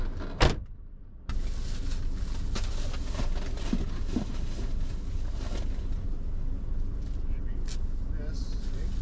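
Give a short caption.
Parked car with a steady low rumble, as grocery orders are loaded into the back seat through the open rear door.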